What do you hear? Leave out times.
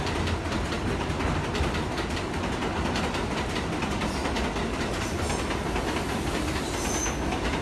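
A 7 subway train of R188 cars running along the elevated platform, its wheels clattering over the rail joints.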